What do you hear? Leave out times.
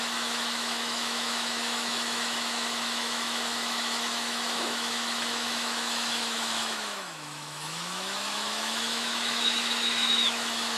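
Truck-mounted borewell drilling rig running hard, its engine tone steady under a loud hiss of compressed air blowing dust and cuttings out of the bore.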